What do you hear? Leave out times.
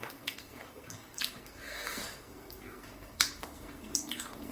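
Close-up eating sounds from a seafood boil: wet chewing and smacking, with many short irregular clicks of clam and crab shells being picked through by hand.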